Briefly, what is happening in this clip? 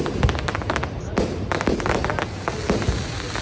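Aerial fireworks going off.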